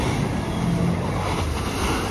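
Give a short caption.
Water churning in the wake of a passing outboard-powered pontoon boat, with wind buffeting the microphone: a steady rushing noise with a low rumble and no distinct engine note.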